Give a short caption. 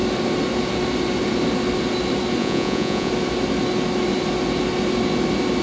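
Steady mechanical hum and whir with a steady tone from a vintage Fanuc 120iB welding robot and its RJ2 controller running as the arm moves, with no welding arc.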